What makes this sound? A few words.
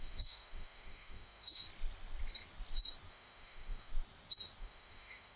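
bird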